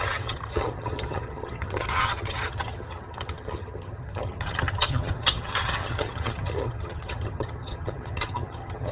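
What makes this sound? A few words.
paper wrapper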